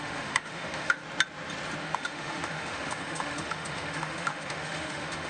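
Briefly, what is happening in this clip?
Semolina being added to boiling water in a steel saucepan and stirred with a wooden spatula.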